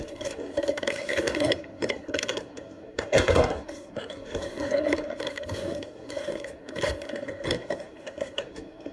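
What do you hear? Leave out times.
Cardboard box and moulded plastic packaging being handled, with irregular clicks, scrapes and rustles as the plastic tray holding a device and adapter is lifted out.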